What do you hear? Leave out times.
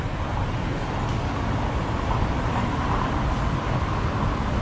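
Steady street traffic noise from cars passing on the road, mostly a deep, even rumble with no sharp events.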